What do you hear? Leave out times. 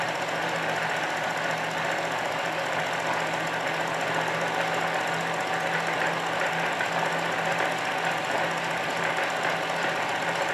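Juki embroidery machine stitching steadily at speed while the fabric in the hoop is guided by hand for free-motion embroidery.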